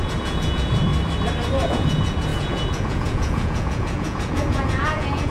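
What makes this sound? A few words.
background noise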